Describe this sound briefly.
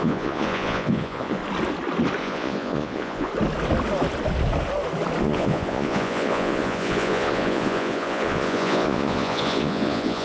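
Kayak paddle dipping and splashing in shallow river water over a pebble bed, the water rippling and bubbling around it, with a few sharper splashes. Wind buffets the microphone with uneven low rumbling.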